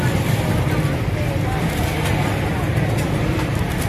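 Loud, steady low rumble of busy background noise with faint voices mixed in.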